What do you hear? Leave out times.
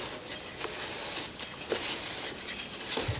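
A few light clicks and scrapes as the large locking ring of a BMW F800GS fuel pump assembly is turned by hand and lifted off the tank.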